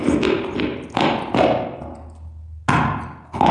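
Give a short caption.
Close-up crunching of slate bars being bitten and chewed, a dense run of sharp crackling bites and grinding, broken by a few short pauses.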